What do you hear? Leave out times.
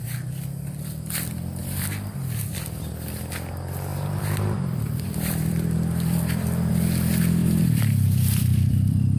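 Footsteps through grass and phone handling noise, with scattered clicks.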